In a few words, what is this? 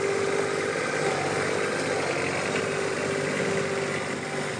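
excavator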